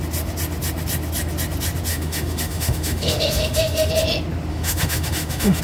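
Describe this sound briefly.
Cucumber being rubbed back and forth on a small hand grater.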